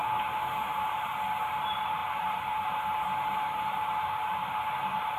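Steady, even hiss with a thin constant tone underneath it, and no distinct events.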